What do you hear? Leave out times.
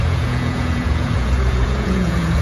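Outboard motor of a pontoon boat running at low speed, a steady low hum that grows slightly louder as the boat approaches.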